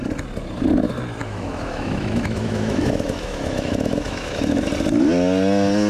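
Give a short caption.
Enduro dirt bike engine ridden off-road, its revs rising and falling again and again with throttle and gear changes, with brief drops where the throttle is shut.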